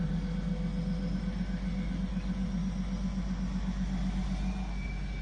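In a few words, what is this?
wheel loader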